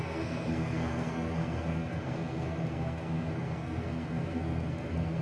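Twin-engine turboprop airliner taxiing, its engines and propellers running with a steady drone of several held tones.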